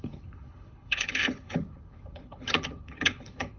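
Metal hand tools and hardware being handled during mechanical work: a string of light, sharp clinks and clicks, with a brief noisy burst about a second in.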